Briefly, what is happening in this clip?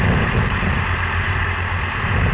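Old farm tractor's engine running steadily under load as it pulls a plow through the field.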